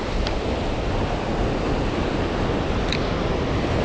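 Breaking surf washing up around the feet as a steady rush of water, mixed with wind on the microphone. A short, sharp click sounds once about three seconds in.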